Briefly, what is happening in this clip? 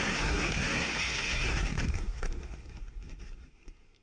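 Freefall wind rushing over a GoPro camera's microphone, a loud steady blast of air with gusty buffeting.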